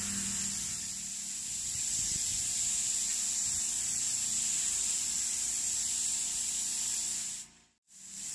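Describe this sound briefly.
Gravity-feed spray gun hissing steadily as it sprays primer onto a motorcycle plastic side cover.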